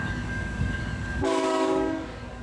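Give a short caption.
Multi-tone air horn of a CSX freight train's lead diesel locomotive sounding four blasts.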